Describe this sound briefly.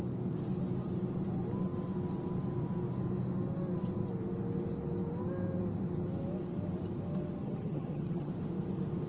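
Airbus A319 jet engines heard from inside the cabin while the airliner taxis: a loud, steady rumble with an engine whine that slowly rises in pitch.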